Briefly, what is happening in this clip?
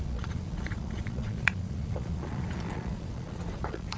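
Small metal screws and washers clicking against an aluminium plate and a hand screwdriver driving screws into a stepper motor, in scattered light clicks and taps, over a steady low hum.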